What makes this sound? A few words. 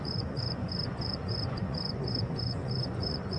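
cricket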